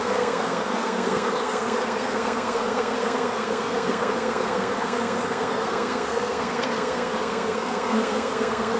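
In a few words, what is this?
buzzing hum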